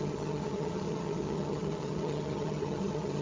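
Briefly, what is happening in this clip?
Lenoxx AFO2500 25-litre air fryer oven's circulation fan running on with a steady hum after the oven is switched off: its cool-down run before it shuts itself off. A few faint clicks sound over the hum.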